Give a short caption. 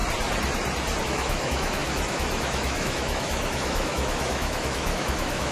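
River in flood after heavy rain, its water rushing with a steady, even noise.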